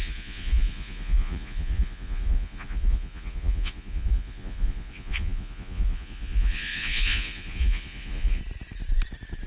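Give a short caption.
Electric motor and drivetrain of an Axial Yeti XL RC truck whining in short bursts as it accelerates and lets off, the pitch rising and falling with each burst.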